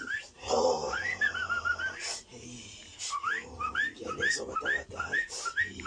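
A person whistling. A long warbling note ends about half a second in, a rising note wavers just after a second in, and from about three seconds on comes a run of short upward-sliding whistles, about two to three a second.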